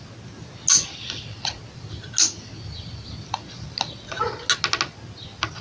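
Pocketknife blades snapping on the backspring of a small stockman knife: a sharp click about half a second in, another about two seconds in, and a quick run of clicks near five seconds. A brief hiss follows near the end.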